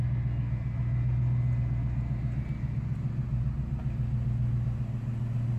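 Pickup truck engine running steadily at low speed as the truck rolls slowly past, a constant low drone.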